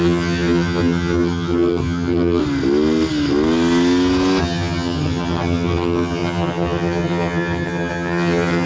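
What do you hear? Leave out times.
Dirt bike engine running as it is ridden, its pitch climbing and dropping again and again with the throttle.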